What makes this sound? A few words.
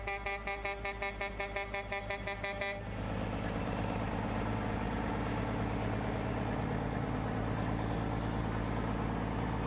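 truck horn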